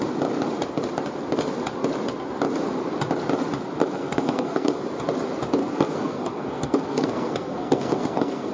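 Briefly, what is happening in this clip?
Aerial fireworks shells bursting in quick, continuous succession: a dense run of overlapping booms with many sharp cracks throughout.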